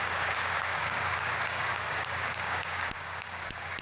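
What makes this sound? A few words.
applause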